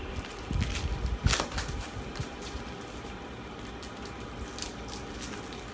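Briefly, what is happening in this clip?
Plastic shrink-wrap being picked at, torn and peeled off a cardboard Blu-ray box: faint crinkling and tearing with scattered sharp clicks and taps.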